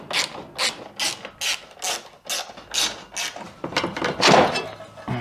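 Hand ratchet wrench clicking in quick back-and-forth strokes, about two to three a second, loosening a bolt on the car's underbody brace. A single loud clunk comes near the end.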